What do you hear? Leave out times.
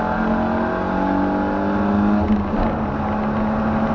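BMW E30 318i's M10B18 1.8-litre four-cylinder engine heard from inside the cabin under hard track driving, the revs climbing and falling through the gears.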